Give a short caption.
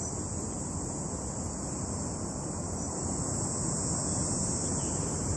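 Steady high-pitched chorus of insects, unbroken throughout, over a low outdoor hiss.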